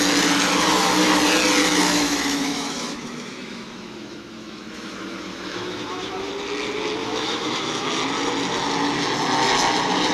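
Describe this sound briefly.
A pack of open-wheel modified race cars running flat out around a short oval track.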